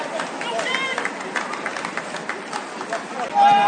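Voices shouting on a football pitch during play: short calls about a second in and a louder, held shout near the end.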